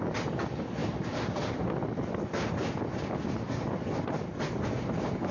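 Train running across a steel girder bridge: a steady rumble with the wheels clattering over the rail joints several times a second.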